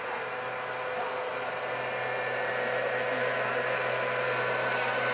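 Motor scooter engine running as it rides up the road, getting steadily louder as it comes close.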